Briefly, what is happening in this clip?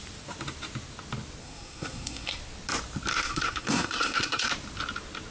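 Small clicks and taps of a screwdriver and tiny screws being worked into the hard drive caddy of an opened laptop.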